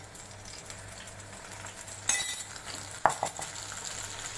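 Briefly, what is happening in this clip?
Cornflour-coated corn kernels frying in hot oil in a kadhai, a steady sizzle.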